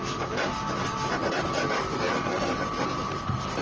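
Pencil drawing on paper: a run of short strokes, several a second, as loose gesture lines are sketched.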